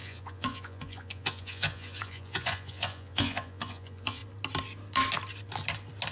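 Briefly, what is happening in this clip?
Metal spoon stirring flour-thickened pan gravy in a glass roasting dish, with many quick clinks and scrapes of the spoon against the glass.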